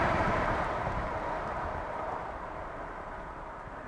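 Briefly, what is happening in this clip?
A passing train.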